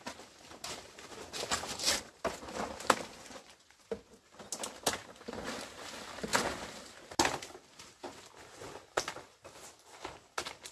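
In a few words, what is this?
leaves rustling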